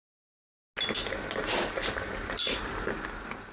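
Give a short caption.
Thick sauce bubbling in a non-stick wok as cornflour slurry is added, with a few sharp clinks of a metal spoon and utensils.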